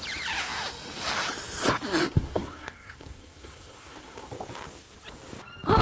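Two people blowing up inflatable Socker Boppers boxing pillows by mouth: breathy puffs of air into the valves, loudest in the first two seconds and fainter after.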